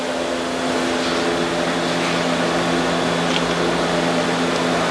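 Steady machine drone at a constant pitch, from a motor or engine running in the workshop.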